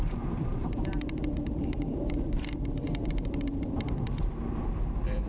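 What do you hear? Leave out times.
A car's tyres running over a steel-grate bridge deck, heard from inside the cabin as a steady loud rumble over the engine and road noise, with a faint hum that comes and goes.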